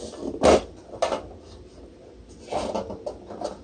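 A book-shaped metal tin being handled and opened: rustling, then a sharp click a little under half a second in as the lid comes free, a smaller knock shortly after, and more handling about two and a half seconds in.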